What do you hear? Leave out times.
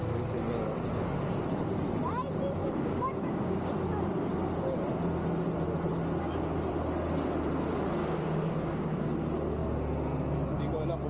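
Street noise: a steady low rumble of road traffic, with faint voices now and then.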